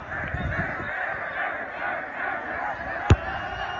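A crowd of onlookers chattering and calling out, then a single sharp thump of a football being struck for a free kick about three seconds in.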